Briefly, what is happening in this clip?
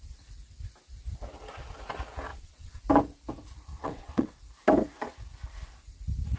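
Irregular wooden knocks and clatter of bamboo being handled and worked.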